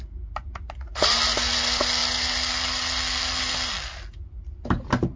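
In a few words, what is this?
electric screwdriver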